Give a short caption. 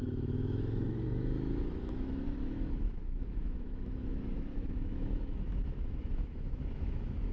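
A 2017 KTM 1090 R's V-twin engine accelerating away.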